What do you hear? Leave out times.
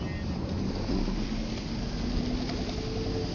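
Steady city street traffic: cars passing on a slushy, snow-covered road, with a continuous low rumble.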